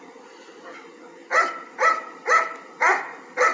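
A dog barking five times in quick succession, about two barks a second, starting a little before the halfway point.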